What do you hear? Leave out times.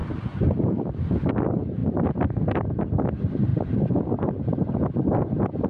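Wind buffeting the microphone of a camera on a moving vehicle, mixed with steady road and engine noise.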